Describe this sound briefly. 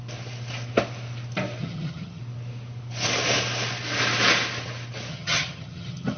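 Clothes rustling and soft knocks as folded jeans are handled and stacked on closet shelves, in irregular bursts over a steady low hum.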